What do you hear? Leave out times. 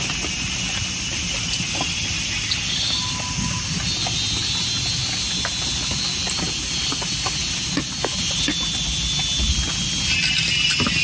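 Steady high-pitched insect chorus, with scattered sharp clicks and small sounds of someone eating a meal.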